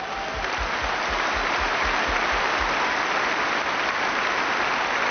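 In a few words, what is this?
crowd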